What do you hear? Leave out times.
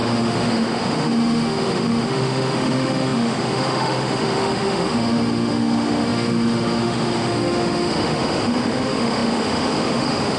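Go-kart engine running steadily with a low, even hum.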